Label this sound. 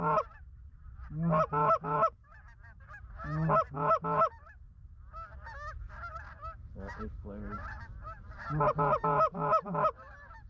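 goose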